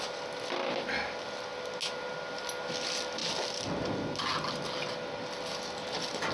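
Handling noises at a workbench just after welding: a short clatter about a second in, a sharp click near two seconds, then a few light knocks and scrapes, over a faint steady hum.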